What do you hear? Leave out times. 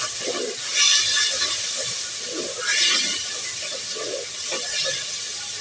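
Onion and liver frying in hot oil in a pot.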